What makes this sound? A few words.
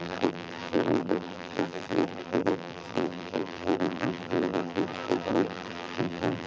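fireworks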